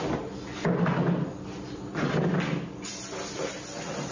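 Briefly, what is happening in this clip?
Two heavy knocks as plastic chairs are handled.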